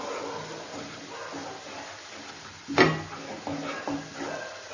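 Chopped vegetables sizzling in oil in a nonstick kadai as a wooden spatula stirs and scrapes them. A sharp knock of the spatula against the pan about three seconds in is the loudest sound, followed by a few lighter taps.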